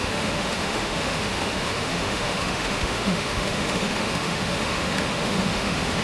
Walking Festival of Sound
13 October 2019
Sheltering in trees in heavy rain
13 October, 15:45